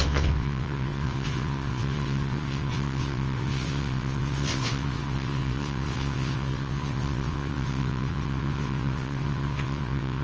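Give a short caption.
A steady low mechanical hum, with short knocks and clatters from handling.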